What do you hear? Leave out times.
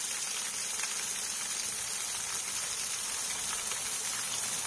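Garden pond waterfall splashing steadily onto the water surface, a constant rain-like hiss of falling spray.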